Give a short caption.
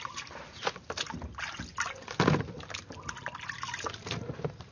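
Water splashing and dripping as lettuce leaves are washed by hand in a basin of water and lifted out, with irregular clicks and a couple of dull thumps.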